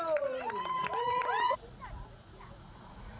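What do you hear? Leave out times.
Spectators and players cheering and shouting in many overlapping high voices as a runner scores.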